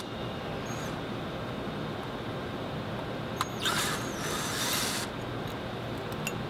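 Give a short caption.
Small metal parts and hand tools being handled as the junction box cover comes off a magnetic particle brake.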